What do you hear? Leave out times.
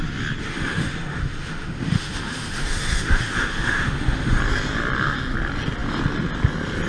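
Off-road motorcycles racing close by, their engines running on and off the throttle, mixed with frequent knocks and rattles of a bike riding over rutted dirt.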